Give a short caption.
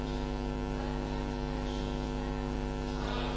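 Steady electrical mains hum in the audio feed, a low buzz with a ladder of overtones that does not change. A few faint, indistinct swells of noise rise over it now and then.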